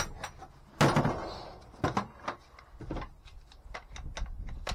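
Hard plastic tool case for a RIDGID press tool being handled and opened: a heavy knock about a second in, then a string of sharp clicks and smaller knocks from the lid, latches and the tool's contents.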